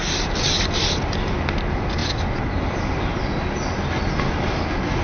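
A few light hand-sanding strokes with fine sandpaper on the lacquered wooden seat, heard as short hisses in roughly the first second, over a steady low background noise.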